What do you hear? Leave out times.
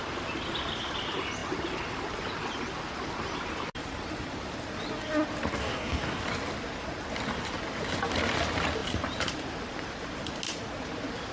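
Steady rush of a shallow rocky creek.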